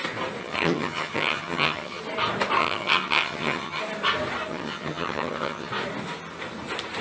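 A dog panting and whining in short, irregular bursts while tugging at a plastic cup.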